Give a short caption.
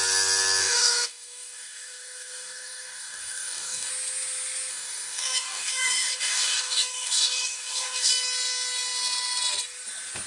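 Dremel rotary tool running with a steady high whine as its bit grinds into the cracks of a cast aluminum chainsaw side cover, roughening them for JB Weld. The grinding rasp comes and goes in several stretches as the bit is pressed to the metal.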